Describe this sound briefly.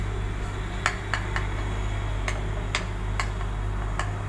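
Spoon clinking irregularly against the side of a bowl while stirring custard powder into milk, over a steady low hum.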